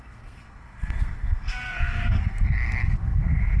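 Sheep bleating once, a little under two seconds in; the call trails into a thinner, higher tone for about a second. Under it, from about a second in, is a low, gusty rumble on the microphone.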